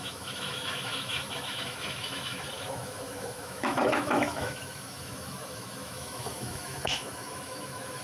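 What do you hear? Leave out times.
Delta toilet flushing.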